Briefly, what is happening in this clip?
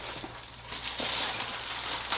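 Plastic wrapping crinkling and rustling as a camera bag is lifted out of a cardboard box and unwrapped.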